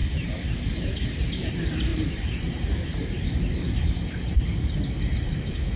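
Outdoor riverside ambience: a low steady rumble with a few faint bird chirps, and one short dull thump about four seconds in.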